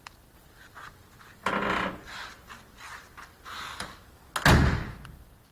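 Toyota Land Cruiser FJ45 door being worked: a few clicks and a rattle of the latch and lever handle, then the steel door shut with one heavy thud about four and a half seconds in.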